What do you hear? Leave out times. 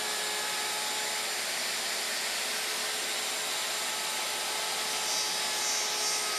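Handheld router running steadily while cutting into a wooden drawer board, guided along the finger template of a dovetail jig.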